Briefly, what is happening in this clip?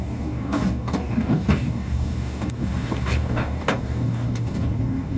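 Steady low rumble of a cable car gondola travelling along its cable, heard inside the cabin, with scattered light clicks and knocks.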